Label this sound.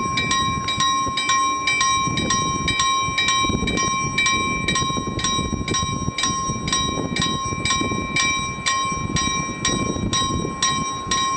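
crossing bell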